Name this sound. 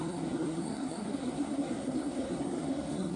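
washing machine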